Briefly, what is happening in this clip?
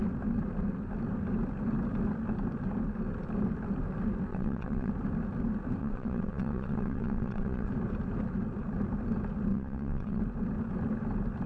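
Steady wind rush and road rumble on a bicycle-mounted camera's microphone while riding.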